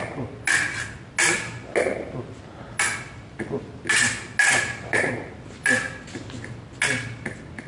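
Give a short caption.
Thin fencing blades clinking against each other in a quick, irregular series of about twenty contacts, each with a short metallic ring.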